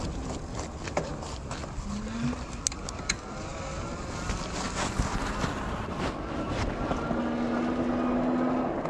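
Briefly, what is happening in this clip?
Fat-tire e-bike under way in snow.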